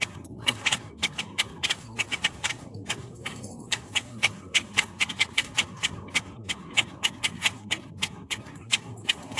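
A group of grackles giving sharp, clicking chuck calls, several a second in an irregular run, over a low background rumble.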